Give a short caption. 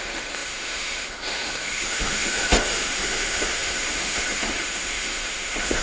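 Mountain bike rolling over a rocky trail: tyre noise and rattling of the bike.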